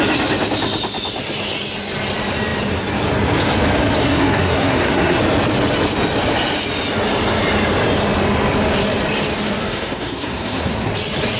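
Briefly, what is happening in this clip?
Double-stack intermodal freight train rolling past on a curve: a steady rolling noise and clatter of the well cars, with wheel flanges squealing in high, wavering tones.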